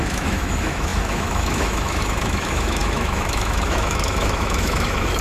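Heavy diesel engine running steadily with an even low rumble.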